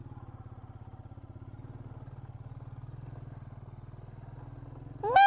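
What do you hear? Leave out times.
Royal Enfield motorcycle engine running at low speed, a steady even pulse, as the bike rolls along a rough dirt track.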